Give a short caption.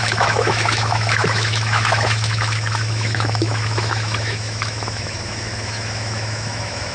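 Water splashing and sloshing as a Bernese Mountain Dog wades in a shallow stream.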